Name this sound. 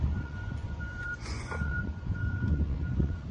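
reversing alarm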